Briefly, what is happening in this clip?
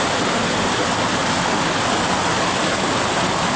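Water gushing out from under a dam's sluice gate and rushing down a concrete spillway: a steady, loud rush of turbulent water.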